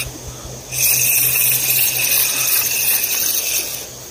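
Spinning reel being cranked, a fast high whirring from its gears, in two spells: briefly at the start, then again from about half a second in for about three seconds, as a hooked small rock bass is reeled in.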